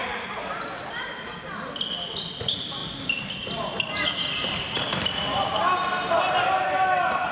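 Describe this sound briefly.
Indoor handball match: players' shouts and calls echoing in a large sports hall, with the ball bouncing on the wooden court and short high squeals at a few points.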